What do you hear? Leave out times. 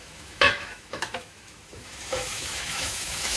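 A wooden spatula stirring masala paste into frying onions in a metal uruli.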